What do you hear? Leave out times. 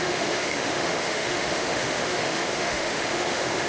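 Kinetic sand crumbling and being pressed, a steady, dense crackling that does not pause.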